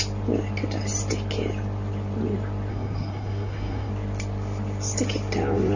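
A few small clicks and taps from handling plastic pots, over a steady low hum, with faint murmuring in places.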